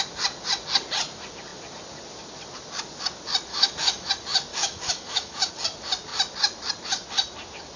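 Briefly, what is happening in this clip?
European green woodpecker chick begging at the nest hole.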